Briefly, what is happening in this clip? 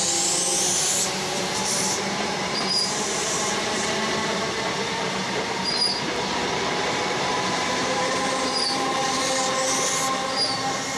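Comeng electric suburban train pulling out along the platform: a steady hum.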